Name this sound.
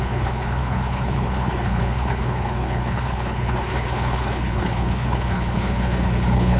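excavator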